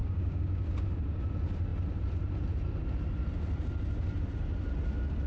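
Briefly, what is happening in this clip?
Airbus A380 heard from inside the cabin: a loud, steady deep rumble from the Rolls-Royce Trent 900 engines, with a thin whine rising slowly in pitch.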